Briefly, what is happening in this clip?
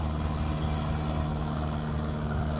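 Kolek fishing boat's engine running steadily as the boat motors past.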